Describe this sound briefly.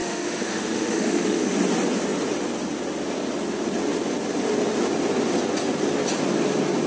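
Express passenger train hauled by a WAP-4 electric locomotive passing through a station: steady rumble of the locomotive and coaches running over the rails.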